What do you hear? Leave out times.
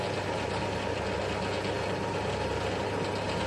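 Metal lathe running with flood coolant, cutting a small countersunk screw blank.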